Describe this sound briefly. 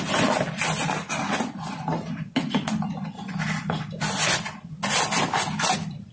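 Paper and cardboard packaging rustling and scraping in irregular handling noises as leaflets and a small paper packet are drawn out of a small black box.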